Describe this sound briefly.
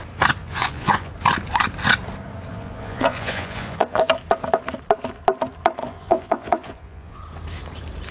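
A stick pounding inside a hollow green bamboo tube, grinding mutton into mince.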